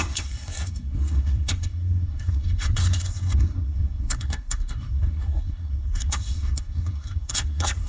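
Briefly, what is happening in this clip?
Small metal hardware clicking and clinking as a car-trunk bracket is worked by hand.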